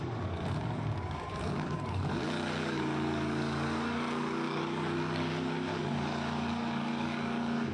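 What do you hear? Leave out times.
Monster truck engine running loud, revving up and down repeatedly.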